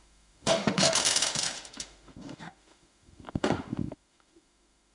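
Sheet-metal computer tower case being jostled and opened roughly: a long rattling clatter with some metallic ringing about a second in, a few small knocks, then a sharp clank just before four seconds in.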